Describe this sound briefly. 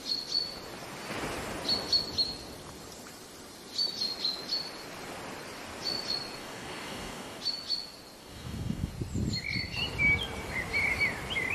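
Birds calling outdoors.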